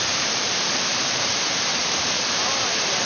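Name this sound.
waterfall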